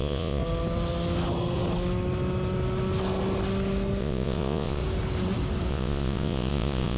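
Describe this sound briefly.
KTM 125 EXC two-stroke enduro engine with a DOMA Sixdays exhaust, ridden hard and pulling up through the gears. Its pitch climbs steadily and drops sharply at each gear change, several times over.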